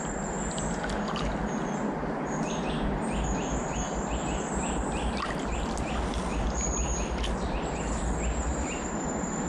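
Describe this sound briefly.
Scattered clicks and rustles from handling an ultralight spinning rod and reel over a steady outdoor hiss.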